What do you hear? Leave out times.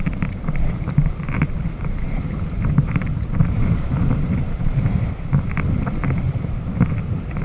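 Water lapping and splashing against the round black floats of a small paddled raft, with scattered small splashes and knocks over a low steady rumble.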